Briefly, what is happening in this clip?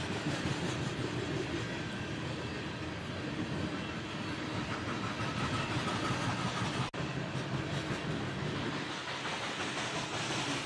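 Coal train's loaded or empty gondola cars rolling past: a steady rumble of steel wheels on the rails with clickety-clack over the rail joints.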